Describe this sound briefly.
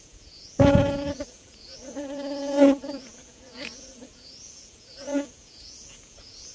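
Forest insects.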